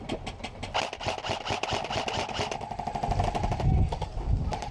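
Airsoft electric rifle firing rapid strings of shots, about seven a second for nearly three seconds, then another short string near the end. In between comes a stretch of low rumbling.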